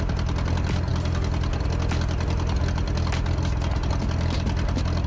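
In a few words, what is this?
tractor engine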